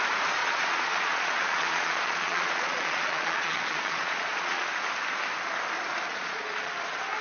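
Audience applauding, with a few voices calling out, slowly dying down toward the end.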